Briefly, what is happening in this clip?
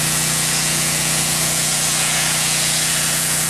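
Pressure washer running steadily with a constant hum, its high-pressure water jet hissing as it blasts the wet log wall.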